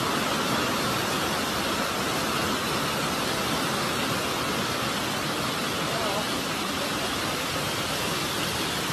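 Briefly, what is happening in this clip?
Heavy rain drumming on a tent roof, heard from inside the tent as a loud, steady hiss.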